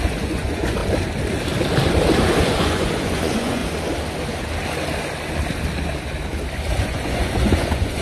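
Sea water washing and lapping against shore rocks, with wind rumbling on the microphone.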